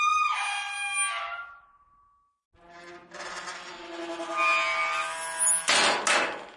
Recording of squeaky metal, lattice gates. The phonogram is processed after recording. Mainly, removing background noise.
Enjoy it. Please, share links to your work where
this sound was used.
Note: audio quality is always better when downloaded.